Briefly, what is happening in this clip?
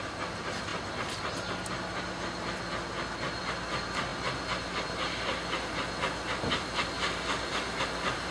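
Union Pacific 844, a 1944 Alco 4-8-4 steam locomotive, approaching under steam.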